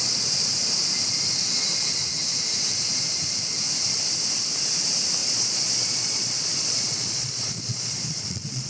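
Steady insect chorus, a high buzzing hiss that holds unbroken, with a low rushing noise beneath it.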